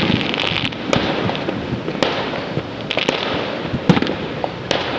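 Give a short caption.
Many fireworks going off at once across a neighbourhood.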